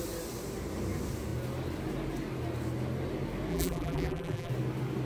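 Scania OC09 inline-six engine of a city bus running, heard from inside the passenger cabin; the drone grows louder about half a second in. A short hiss comes about three and a half seconds in.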